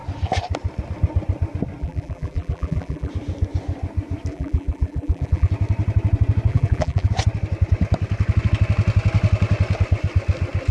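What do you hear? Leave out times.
Royal Enfield single-cylinder motorcycle engine running at low speed as the bike is ridden slowly over rough dirt, a steady even beat of exhaust pulses.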